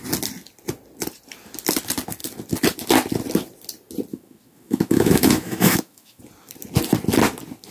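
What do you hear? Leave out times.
Packing tape being ripped and peeled off a cardboard parcel box in several bursts of tearing and crinkling.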